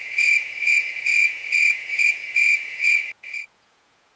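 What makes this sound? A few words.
crow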